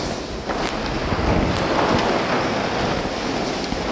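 Congregation sitting down in the pews after the Gospel: a steady rustle and shuffle of many people, with a couple of sharp knocks about one and two seconds in.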